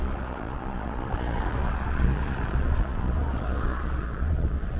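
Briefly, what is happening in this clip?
City street traffic noise: a steady wash of car sound with a low rumble.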